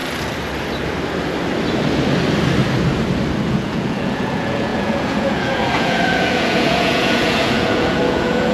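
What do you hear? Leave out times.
A large vehicle passing close by.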